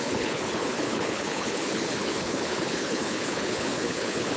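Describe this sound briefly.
Steady rushing of a small rocky stream's white-water rapids.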